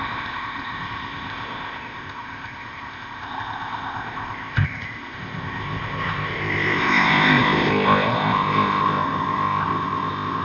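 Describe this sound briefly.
Passing motorcycle traffic heard from a bicycle.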